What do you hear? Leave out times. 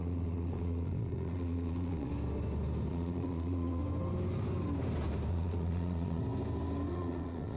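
Alexander Dennis Enviro400 double-decker bus heard from inside the passenger saloon while under way.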